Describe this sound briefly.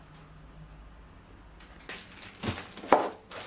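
Packs of frozen cat food being handled and packed away: plastic packaging crinkling.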